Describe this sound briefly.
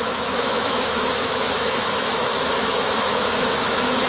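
A swarm of honeybees buzzing in a steady, even drone as it is hived into a new box.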